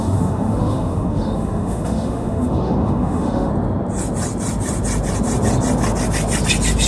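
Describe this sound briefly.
Hand-drill friction fire: a wooden spindle spun back and forth between the palms, its tip grinding into a wooden hearth board with a steady rubbing whirr.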